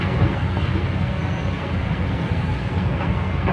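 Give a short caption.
Kobelco hydraulic excavator's diesel engine running steadily as the boom and bucket work, a constant low hum.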